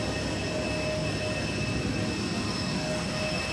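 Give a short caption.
Steady roar of a jet aircraft turbine, with several steady high-pitched whining tones over it.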